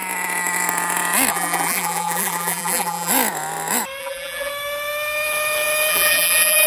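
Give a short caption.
Tamiya Nitrage's FR-32FX 5.2cc two-stroke nitro engine running at a high pitch, revving up and down, its pitch rising and falling several times.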